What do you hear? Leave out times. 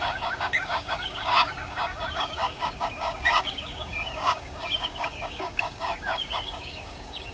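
Helmeted guineafowl calling: harsh, rapidly repeated cackling notes.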